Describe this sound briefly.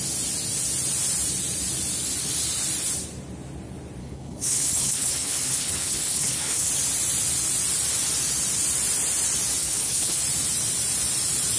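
Gravity-feed spray gun hissing with compressed air as it sprays silver base coat onto a car fender, with a low steady hum underneath.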